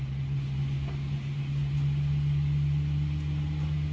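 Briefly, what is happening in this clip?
Steady low drone inside the cabin of a Boeing 777-300ER on the ground.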